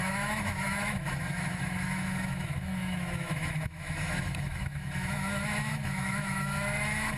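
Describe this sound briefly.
Racing kart's engine heard on board at speed, its pitch rising and falling with the throttle through the lap.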